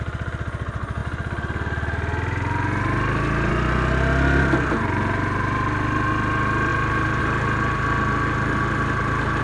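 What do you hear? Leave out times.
Motorcycle engine pulling away at low revs.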